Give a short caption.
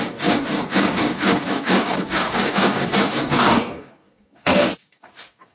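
Hand saw cutting through a wooden tree branch used as a new axe handle, held in a vise.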